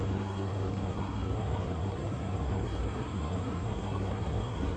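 Steady cockpit drone of an ATR 72-600 in flight, its Pratt & Whitney PW127M turboprops and the airflow, heard from the flight deck. A strong low hum sits under an even rush of noise, with a faint thin high whine above it.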